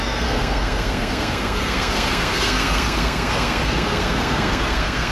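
Steady rain falling on wet paving, an even hiss with a low rumble beneath it.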